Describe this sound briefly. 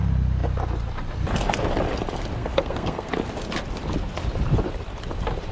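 Mitsubishi Pajero's engine running.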